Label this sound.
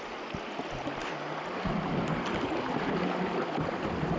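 water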